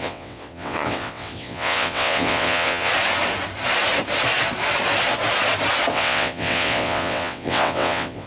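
Scrubbing a plastic shelf unit by hand: a few scattered strokes, then a steady run of back-and-forth scrubbing from about one and a half seconds in.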